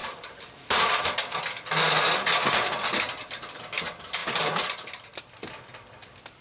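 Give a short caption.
Irregular knocks, rattles and clatter of an extension ladder and a long metal chimney pipe being handled as a man climbs the ladder with the pipe.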